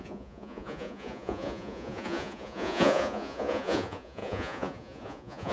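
Irregular scraping, rustling and knocking in a small room, loudest about two and a half to three and a half seconds in.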